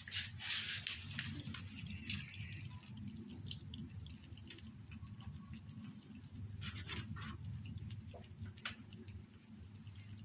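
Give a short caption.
Steady high-pitched insect trill, unbroken throughout.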